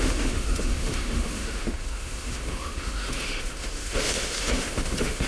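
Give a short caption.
Mountain bike riding fast down rocky dirt singletrack: tyres running over dirt and stones, with frequent knocks and rattles from the bike over bumps. Wind rumbles on the microphone.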